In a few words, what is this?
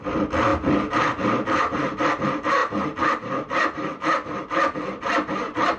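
hand saw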